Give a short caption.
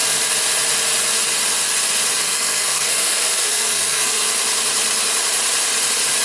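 Cuttronix CM-10S3 3.0 kW single-phase electric core drill motor running steadily under load, turning a 200 mm core bit as it drills down into the block: an even motor hum with a strong hiss from the cutting.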